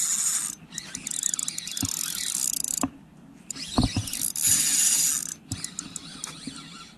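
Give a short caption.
Ultralight spinning reel being cranked in spurts during a lure retrieve, its gears whirring, with a few light clicks.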